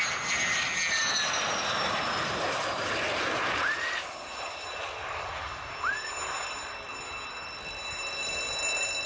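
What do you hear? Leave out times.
F-16 fighter jets landing: jet engine roar with a high turbine whine that falls slowly in pitch.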